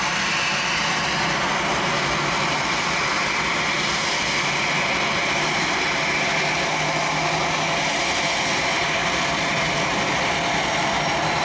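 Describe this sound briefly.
A Boeing 737-800's CFM56-7B turbofan engines running at high thrust during the takeoff roll: a loud, steady jet noise with a hissing edge.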